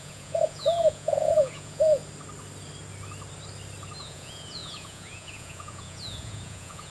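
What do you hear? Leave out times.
Spotted dove cooing.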